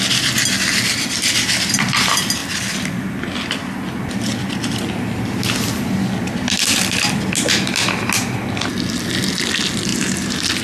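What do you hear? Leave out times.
Small foil sachets being handled, torn open and crinkled by hand, in several short bursts of crackling.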